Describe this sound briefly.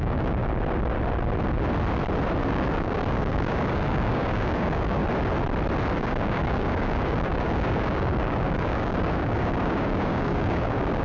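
Loud, steady wind rush over the microphone of a camera riding on a moving scooter, with scooter engines running underneath.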